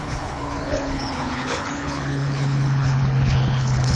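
A black Labrador whining low and steadily with a ball in its mouth, getting louder about halfway through.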